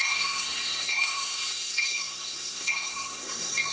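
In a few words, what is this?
passenger train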